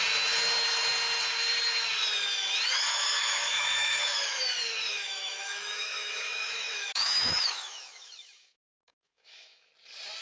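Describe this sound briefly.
Electric drill with a twist bit boring into a wooden handle blank.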